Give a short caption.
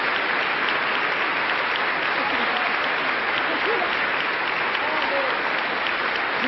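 Audience applauding steadily and heavily, with a few faint voices in the crowd.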